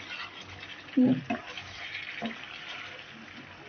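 Chicken and potato curry simmering in a pan: a faint, steady sizzling hiss.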